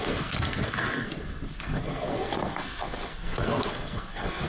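A caver scrambling up a rock face: hands and gear scuffing and scraping on stone, with many small knocks and clicks of climbing gear, and hard breathing.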